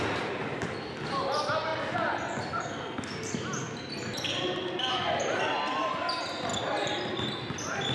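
Gym court sound from a basketball game: a basketball bouncing on the hardwood, short high sneaker squeaks, and players' voices, echoing in a large hall.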